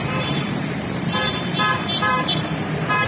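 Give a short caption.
A convoy of motorcycles and other road traffic passing close by, engines running steadily.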